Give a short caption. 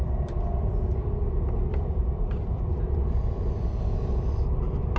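Cabin noise of a KTX high-speed train under way.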